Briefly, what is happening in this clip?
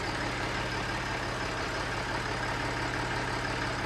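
Tractor engine idling steadily at an even speed.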